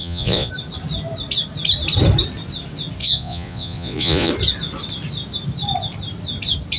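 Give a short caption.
A small flock of Hume's white-eyes (Zosterops auriventer) calling continuously: rapid, high, thin chirps tumbling over one another, with a few faint taps among them.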